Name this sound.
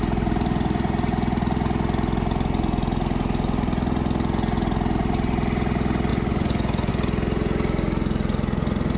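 engine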